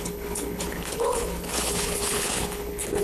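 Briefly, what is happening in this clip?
Clear plastic bag crinkling as it is handled and opened by hand, in short, irregular crackles.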